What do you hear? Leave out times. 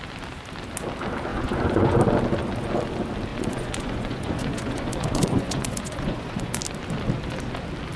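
Steady rain with rolls of thunder.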